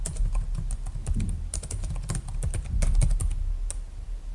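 Typing on a computer keyboard: a run of quick, irregular key clicks as a name is typed in.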